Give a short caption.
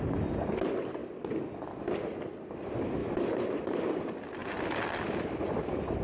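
Aerial fireworks going off without a break.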